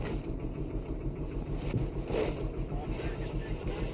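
LMTV military truck's diesel engine running steadily with an even low pulse, with a single short knock about two seconds in.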